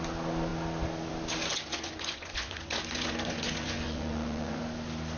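Plastic bag of shredded mozzarella crinkling as a hand rummages in it: a cluster of rustles and small clicks from about one to three and a half seconds in. Under it runs a steady low drone of an airplane passing overhead.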